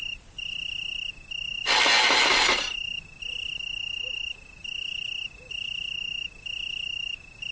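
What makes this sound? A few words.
cricket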